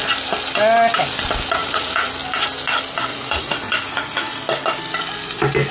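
Onion and tomato masala sizzling in a frying pan. A small metal spoon taps and scrapes spices out of a wooden spice bowl into the pan, making a run of irregular sharp clicks, with a louder knock near the end.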